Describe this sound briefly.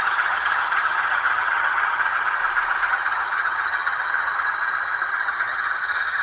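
HO-scale ALCO C-420 model locomotive running along the track, its LokSound 5 sound decoder playing a clattery diesel engine sound through the model's small speaker, together with a steady rattle.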